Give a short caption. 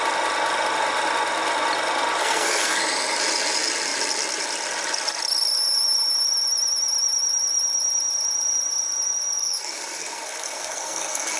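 Scattered clicks and knocks of tooling being set up on a lathe.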